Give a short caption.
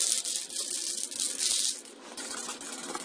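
Aerosol spray-paint can hissing in bursts as a top coat is sprayed on.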